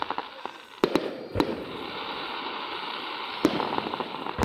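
Aerial fireworks shells bursting: several sharp booms, some close together in pairs, with runs of rapid crackling near the start and again shortly before the end.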